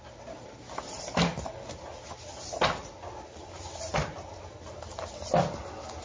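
Paper magazines being handled and flipped down onto a wooden table: four soft slaps about a second and a half apart.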